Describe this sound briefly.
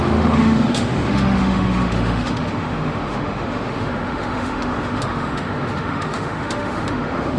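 New Holland TM140's six-cylinder diesel engine running under way, heard from inside the cab as the tractor drives slowly in gear.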